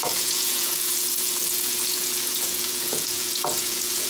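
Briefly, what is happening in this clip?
Finely chopped onion frying in hot oil in a nonstick wok, sizzling steadily as it is cooked towards light pink. A wooden spoon stirs it, knocking against the pan a few times, over a steady low hum.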